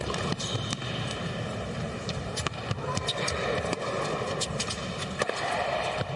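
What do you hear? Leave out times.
Indoor tennis match sound: a low crowd murmur between points.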